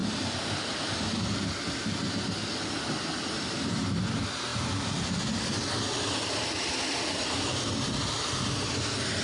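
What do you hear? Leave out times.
Shark Navigator Lift-Away Professional upright vacuum cleaner running steadily while it is pushed back and forth across a hardwood floor.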